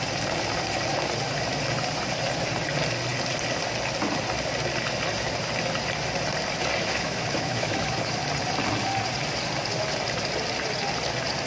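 Thick masala gravy sizzling and bubbling steadily in a non-stick wok, with scattered faint ticks and pops. The ghee has separated out, so the masala is frying in its own oil.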